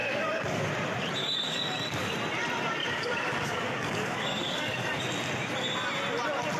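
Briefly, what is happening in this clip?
Indoor volleyball play in a large hall: the ball being struck and bouncing, sneakers squeaking on the court floor and players' voices calling, all echoing in the hall.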